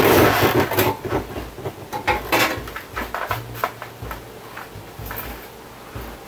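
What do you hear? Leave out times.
Steel hand hammer striking a splitting chisel driven between the rusted, spot-welded sheet-steel panels of a Land Rover Series 3 bonnet frame to split them apart.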